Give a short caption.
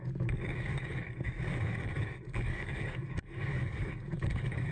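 Ski running fast over snow, picked up by a camera mounted on the ski tip: a loud, steady, low rushing noise of the ski on the snow and wind over the housing.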